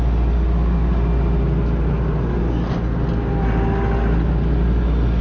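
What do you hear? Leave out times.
Tracked excavator's diesel engine running steadily while the boom and bucket are worked.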